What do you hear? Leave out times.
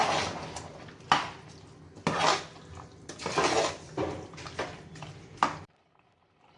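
A metal spoon stirring thick chicken curry in an aluminium pressure cooker, scraping and clinking against the pot in irregular strokes.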